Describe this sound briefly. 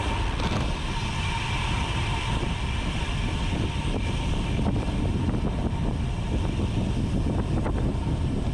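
Wind rushing over the microphone and road-bike tyres humming on the road while riding, with a faint steady whine.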